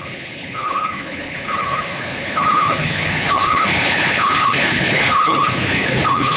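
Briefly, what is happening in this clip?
Heavy container trucks climbing past with engine and tyre noise.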